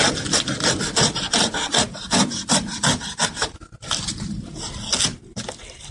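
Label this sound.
knife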